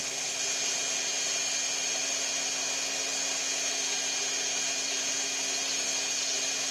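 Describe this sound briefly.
Handheld rotary tool running steadily with a diamond bit, wet-grinding into mudstone; a constant high whine.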